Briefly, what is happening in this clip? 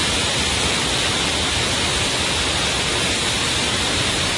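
Waterfall pouring over a rock ledge into a shallow pool: a steady, even hiss of falling water.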